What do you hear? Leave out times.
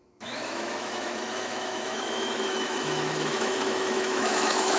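DeLonghi Perfecta super-automatic espresso machine starting a shot.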